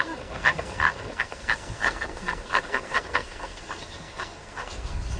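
Toy push lawn mower clicking as it is rolled over grass, in short quick bursts that come about three or four a second at their fastest, then thin out near the end.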